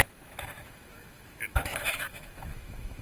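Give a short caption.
Rustling and crunching of dry weeds and brush underfoot on a steep riverbank.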